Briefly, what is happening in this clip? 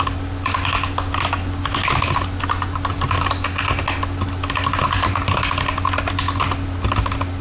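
Typing on a computer keyboard in quick bursts of keystrokes with short pauses between them, over a steady low hum.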